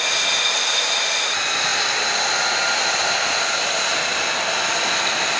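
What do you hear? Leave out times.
F-35B Lightning II's Pratt & Whitney F135 turbofan running on the ground: a steady jet whine with several high whistling tones.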